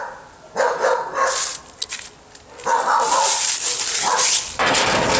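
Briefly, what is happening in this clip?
A dog barking repeatedly, in short separate bursts.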